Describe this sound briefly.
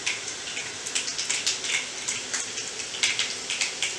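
Mustard seeds, with urad dal and cumin, popping and sizzling in hot oil in a kadai: irregular sharp crackles over a steady sizzle.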